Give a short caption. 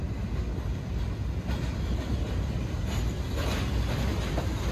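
New York City subway train running on the tracks.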